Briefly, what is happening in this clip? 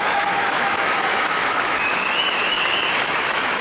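Large audience applauding steadily, with scattered cheers and whistles over the clapping.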